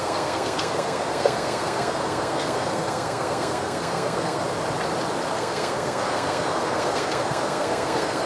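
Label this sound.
turkey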